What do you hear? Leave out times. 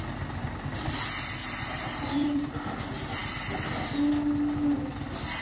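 Diesel tractor unit running slowly under a heavy container trailer, with several sharp hisses from its air brakes.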